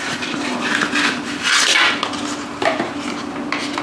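Handling noise from a leather case and a small metal-edged portable DAC being picked up and fitted together over a glass tabletop: light clicks and knocks, with a brief louder scrape about two seconds in. A faint steady hum sits underneath.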